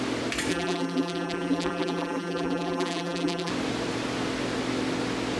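Hardinge HLV-H toolroom lathe running with a steady hum from its motor and spindle drive, with a short click about half a second in.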